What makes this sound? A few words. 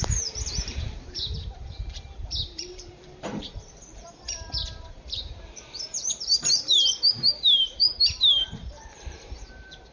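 bird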